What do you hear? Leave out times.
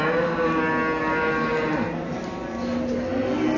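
Several cattle mooing.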